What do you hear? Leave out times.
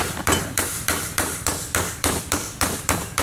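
Meat cleaver chopping chicken breast on a wooden cutting board: a few scattered knocks.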